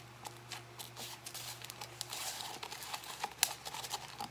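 Slime with snow powder mixed in being kneaded by hand in a plastic tub: faint, irregular crackly clicks and squishes, over a steady low hum.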